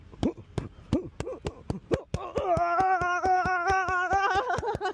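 Boxing gloves striking focus mitts in a rapid flurry, about five punches a second, with short grunts on the early punches. About halfway through, a long held wavering tone starts over the continuing punches.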